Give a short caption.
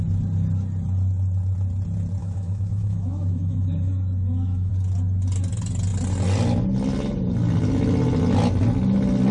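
Demolition-derby car's engine running, heard from inside the stripped cabin.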